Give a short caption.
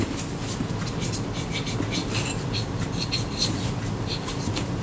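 Quick, irregular scratchy rubbing strokes of a small swab against the Kodak Retina IIIS's metal top cover.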